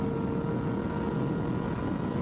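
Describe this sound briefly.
Kawasaki ZX-25R's 249 cc inline-four, fitted with a Villain aftermarket muffler, running at high revs under way.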